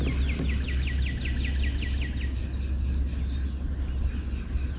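A songbird sings a quick trill of about fourteen down-slurred notes, about six a second, which stops about halfway through, over a steady low rumble.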